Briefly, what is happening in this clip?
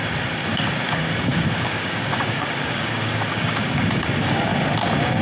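Scattered light clicks and knocks of a long vinyl K-style gutter section being handled and shifted against the roof edge.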